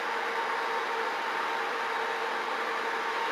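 Steady hiss with a faint, even hum underneath and no distinct sounds standing out: the background noise of a zoo webcam's audio feed.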